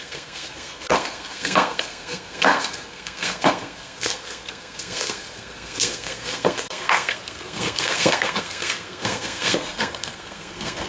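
Serrated kitchen knife cutting onions on a wooden cutting board: sharp, irregular knocks of the blade striking the board, about one a second, starting about a second in.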